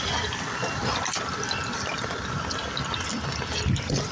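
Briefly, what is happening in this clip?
Standing water swirling and gurgling down a small drain hole at the base of a concrete curb, with scattered drips.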